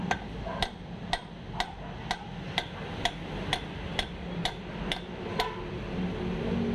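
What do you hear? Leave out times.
A hammer striking a socket used as a driver to tap a pilot bearing into the centre of the flywheel, seating it a little at a time.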